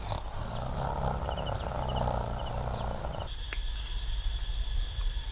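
Rainforest insect chorus: a steady buzzing hum that changes abruptly about three and a half seconds in to a steady high-pitched insect drone.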